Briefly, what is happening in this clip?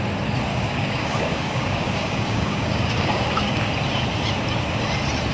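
Steady low wind rumble on the microphone beside open water, with faint small splashes and ticks from fish caught in a spring-net rig being drawn up to the surface.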